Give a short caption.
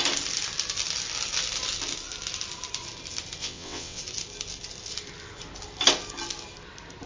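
Hot cast iron dosa tawa sizzling as a hand spreads liquid over its surface.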